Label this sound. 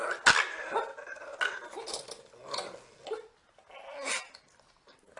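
dog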